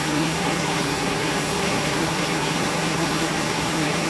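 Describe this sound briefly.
Steady drone of a ship's engine-room machinery running: an even hum with a few fixed tones and no change in level.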